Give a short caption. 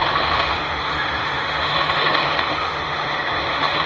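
Model Class 59/1 diesel locomotive running slowly under power, its onboard sound playing a steady diesel engine note.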